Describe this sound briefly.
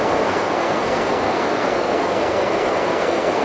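Steady rushing of a fast river running over rocks and rapids.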